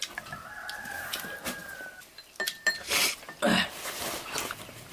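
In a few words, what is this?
rooster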